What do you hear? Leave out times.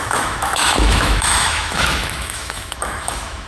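Table tennis rallies: the ball clicks sharply off the bats and the table in quick exchanges, point after point. Short bursts of voices come between the rallies.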